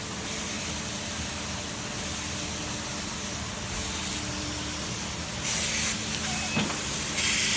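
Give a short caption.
A five-colour 1991 Miller TP 104-5 sheetfed offset press running, a steady mechanical din with a low hum.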